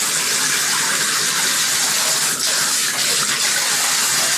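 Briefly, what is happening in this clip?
Handheld shower head spraying water into a bathtub.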